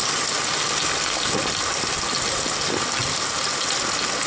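Small pieces of carp fillet frying in a pan, a faint, steady crackling sizzle, with two soft knocks partway through.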